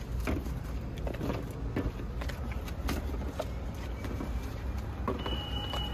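A steel spoon knocks sharply against a steel pot and platter about five times as filling is scooped out, over a steady low rumble of street traffic. A brief high tone sounds near the end.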